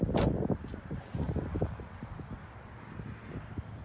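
A 2015 Ford Escape's front door shut once, a single sharp loud impact about half a second in. After it, handling rustle and wind on the microphone.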